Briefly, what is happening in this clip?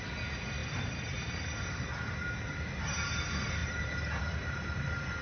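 Freight train of loaded log wagons rolling past over the level crossing.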